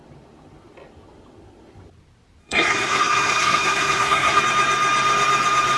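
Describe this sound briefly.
Two light clicks of the handlebar switch.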